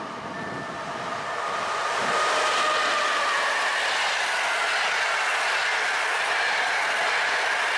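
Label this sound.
passenger train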